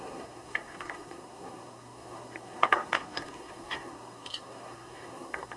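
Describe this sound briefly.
Light metallic clicks and clinks of hand tools and hardware as a motorcycle foot peg is fitted to its mount.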